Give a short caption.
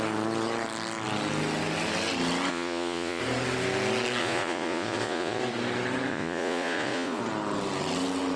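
Several race car engines revving together, each one's pitch climbing and dropping again and again as the cars accelerate out of the turns and slow into them.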